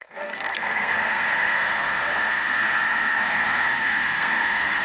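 Steady wind and tyre noise from a bicycle riding on a wet lane, heard through a bike-mounted camera's microphone. It cuts out for a moment at the very start.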